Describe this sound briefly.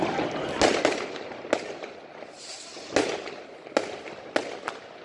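Aerial fireworks exploding overhead.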